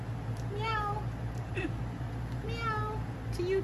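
A kitten meowing: three short meows, about a second in, near three seconds and at the end, with a brief chirp between the first two.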